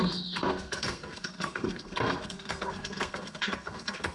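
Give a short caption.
A cheap hand ratchet clicking rapidly in short back-and-forth strokes as a boat trailer wheel is changed.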